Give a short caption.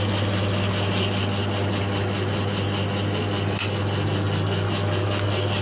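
Niga FC05-60 600 mm mini ceiling fan running with a steady, even hum.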